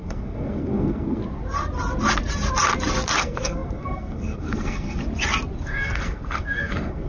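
A whole tuna being cut on a boti, the upright blade of a Bengali fish-cutting knife set in a wooden base. The fish is pushed and scraped against the blade in a series of cutting strokes, loudest a little before halfway, with a few weaker strokes later.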